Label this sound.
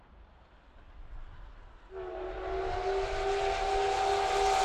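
steam train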